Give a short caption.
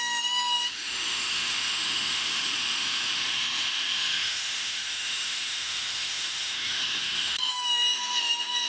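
A handheld electric rotary tool with a carving bit grinding into wood. Its high motor whine wavers as the bit bites, and it alternates with stretches of rough grinding noise.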